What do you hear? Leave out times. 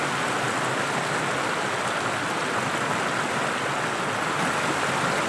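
Stream water rushing and splashing over rock slabs close to the microphone, a steady even rush of white water.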